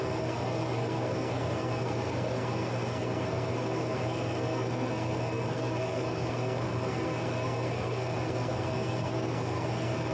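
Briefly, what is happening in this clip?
Steady mechanical room hum: a low drone with several steady tones above it, like a fan or air conditioner running.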